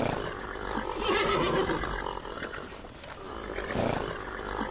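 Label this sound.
zebra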